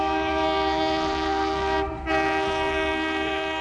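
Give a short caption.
Diesel freight locomotives, an ALCO WDM-3A leading an EMD WDG-4, approaching.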